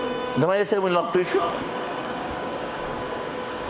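A steady hum and hiss with a few faint constant tones, continuing evenly once a short spoken phrase ends about one and a half seconds in.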